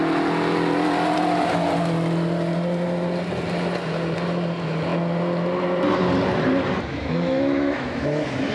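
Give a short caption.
Ford Escort Mk1 rally car's four-cylinder engine driven hard on gravel, its note climbing and dropping again and again with throttle and gear changes. The sound breaks off abruptly a few times as one pass cuts to the next.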